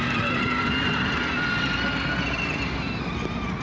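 Children's battery-powered ride-on toy UTV driving past, its electric drive motors and plastic gearboxes giving a steady whine that eases down slightly near the end.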